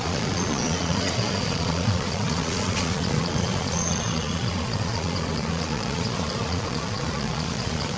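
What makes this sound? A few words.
ambient rumble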